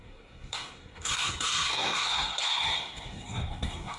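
Plastic scraping and rustling in a few loud, rough bursts beginning about a second in and lasting around two seconds, with a quieter scrape near the end.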